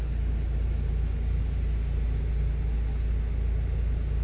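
Excavator's diesel engine running steadily with a deep, even hum, heard from the operator's cab while the machine holds its bucket against a tugboat's hull.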